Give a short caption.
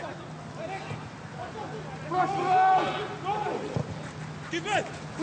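Football pitch ambience: players' voices shouting on the field over a steady low hum.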